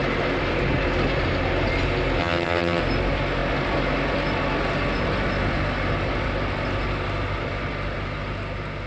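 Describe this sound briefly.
Tractor engine running steadily while pulling a hay mower.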